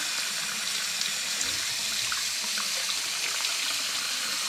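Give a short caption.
Kitchen faucet running, its stream splashing onto and into a mug held in a sink dish rack.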